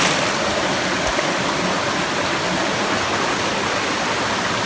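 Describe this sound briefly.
Creek water rushing over rocks in a steady wash.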